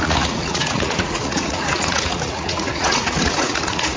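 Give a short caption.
Rain clattering on a window ledge and on the body of the phone recording it: a dense, even patter of drops with countless fine ticks.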